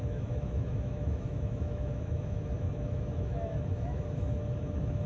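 Jet airliner cabin noise while taxiing: a steady low rumble from the engines at idle, with a constant mid-pitched hum held above it.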